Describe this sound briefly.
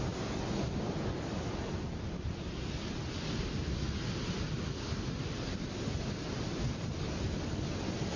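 Ocean surf: a steady rush of breaking waves and whitewater.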